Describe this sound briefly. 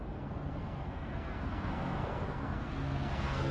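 Road traffic: motor vehicles passing one after another, each swelling and fading, over a continuous low engine hum.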